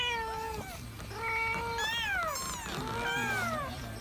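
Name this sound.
cat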